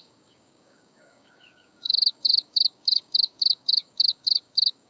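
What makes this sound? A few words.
insect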